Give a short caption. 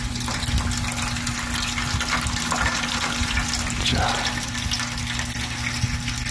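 Diesel pouring steadily from an oil-water separator's outlet hose into a stainless steel basin, with a constant splashing trickle. It is the filtered output, coming out clean while the separator holds back the ink-stained water.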